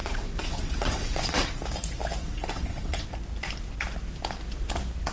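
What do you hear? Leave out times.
Shih Tzu puppy chewing a piece of papaya: faint, irregular wet clicks and smacks.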